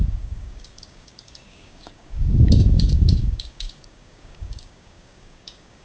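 Computer mouse and keyboard clicks, a quick run of them about two and a half to three and a half seconds in and single ones later, over two low rumbles on the microphone, the louder one about two and a half seconds in.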